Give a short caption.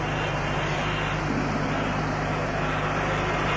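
Steady background noise of the lecture recording, an even hiss with a low steady hum underneath, with no distinct events.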